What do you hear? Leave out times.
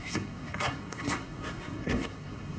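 Metal spoon stirring dry flour in a plastic mixing bowl: soft, irregular scraping strokes.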